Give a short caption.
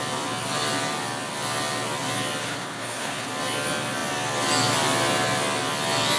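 Cordless dog-grooming clipper running steadily as its blade shaves through a pelt-matted coat. The motor's hum swells and dips slightly as the blade is worked through the mats.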